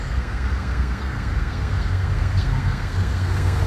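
Shrimp cooking in a thickening sauce in a frying pan, a light sizzle over a steady low rumble.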